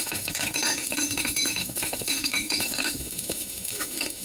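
Wooden spoon stirring sautéing garlic and ginger in a pot, making rapid clicks and knocks against the pot for about three seconds, then only a few, with a faint sizzle underneath.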